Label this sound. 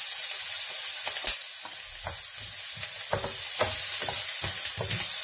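frying onion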